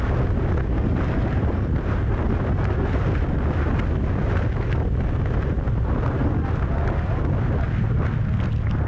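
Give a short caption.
Heavy wind buffeting on the microphone of a small motorcycle at steady riding speed, with the 2018 Honda Grom's single-cylinder engine running through its Yoshimura RS-2 exhaust underneath. The sound is loud and steady.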